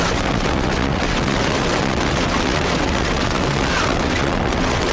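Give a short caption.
Roller coaster ride heard from a seat in the train: a loud, steady roar of wind on the phone's microphone mixed with the rumble of the train running down the track.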